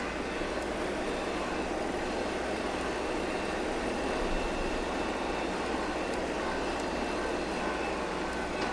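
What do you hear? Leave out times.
Iseki TM3265 compact tractor's diesel engine pulling the tractor along in high range third gear.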